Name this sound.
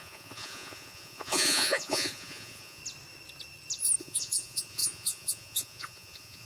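cough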